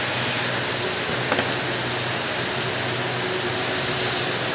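Steady hiss of shop background noise with a low hum underneath, and a couple of faint clicks about one and a half seconds in.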